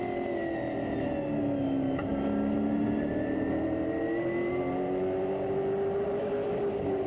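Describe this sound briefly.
Race car's V8 engine heard from inside the cockpit.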